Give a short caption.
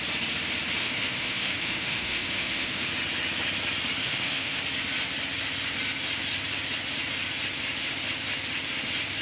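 Rotary bottle-cap slitting and folding machine running.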